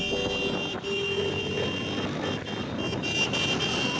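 Motorcycles riding through busy town traffic: a steady low engine and road rumble, with held high-pitched tones on top.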